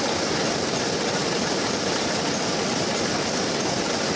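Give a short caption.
Shuttleless towel looms weaving at full speed: a loud, dense, unbroken mechanical clatter with a steady high hiss over it.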